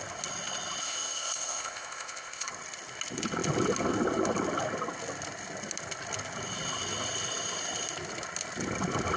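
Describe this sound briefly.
A scuba diver breathing through a regulator underwater.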